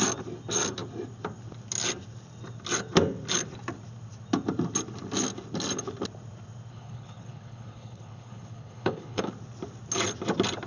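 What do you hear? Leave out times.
Hand ratchet clicking in quick runs as the fuel pump assembly's retaining-plate bolts are run down one after another, with short pauses between bolts.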